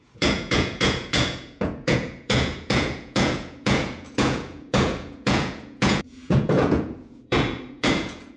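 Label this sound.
hammer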